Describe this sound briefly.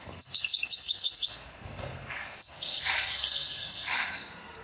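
European goldfinch singing.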